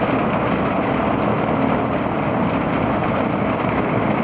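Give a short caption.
Ilyushin Il-14's right engine, a Shvetsov ASh-82T 14-cylinder radial, running steadily on a ground run-up to check it after its oil cooler was replaced.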